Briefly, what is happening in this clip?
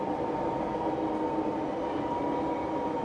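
NS SLT electric multiple unit heard from the driver's cab while running along the track: a steady whine over an even rumble, with a couple of faint clicks.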